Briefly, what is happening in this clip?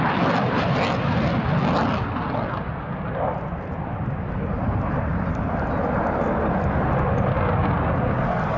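Jet noise from an F/A-18 Hornet's twin turbofan engines during a display pass.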